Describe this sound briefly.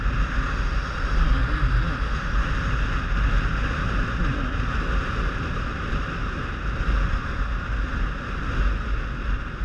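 Wind buffeting a helmet-mounted microphone, mixed with motorcycle engine and tyre noise, while riding at road speed.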